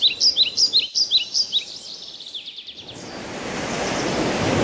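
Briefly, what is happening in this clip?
Tropical birds calling: quick high trills.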